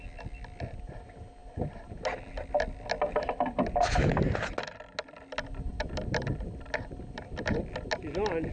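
Indistinct voices with scattered sharp clicks and knocks of gear being handled in an aluminium boat, over a low steady motor hum.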